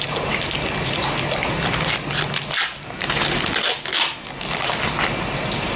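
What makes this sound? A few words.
plastic bag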